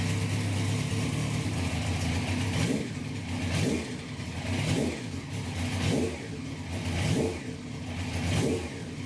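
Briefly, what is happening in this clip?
Kawasaki air-cooled inline-four motorcycle engine running at idle.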